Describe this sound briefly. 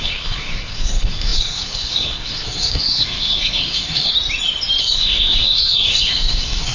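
Many wild birds chirping and calling, short high sweeping notes throughout.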